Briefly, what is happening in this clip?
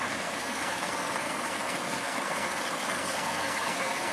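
Kubota DC108X combine harvester's diesel engine and threshing machinery running steadily under load as it cuts rice, growing steadily louder as it approaches.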